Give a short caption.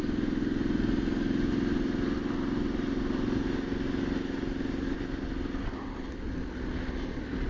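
Triumph SS 900 motorcycle engine running steadily at road speed, heard from the rider's seat.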